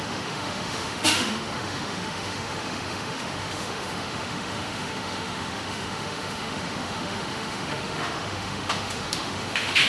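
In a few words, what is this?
snooker balls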